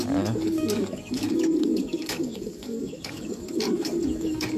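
Domestic fancy pigeons cooing continuously, several overlapping coos, with sharp clicks here and there.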